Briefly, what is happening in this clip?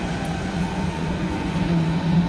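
Berlin U-Bahn F-series train standing at the platform with its doors open, its onboard equipment giving a steady hum of several low tones, with people's voices in the background.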